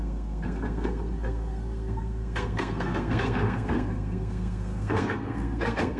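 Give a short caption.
Hitachi EX120 hydraulic excavator working: its diesel engine runs steadily under repeated knocks and clanks from the bucket and boom as it digs and dumps soil.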